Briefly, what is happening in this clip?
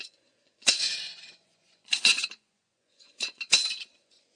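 Stainless steel transom-wheel legs and their wire-pull locking pins being handled.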